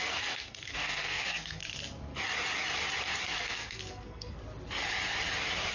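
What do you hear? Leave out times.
Aerosol lace tinting spray hissing in five bursts onto a wig's lace.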